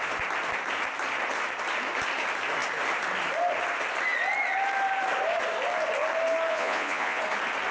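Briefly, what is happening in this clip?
Theatre audience applauding steadily throughout.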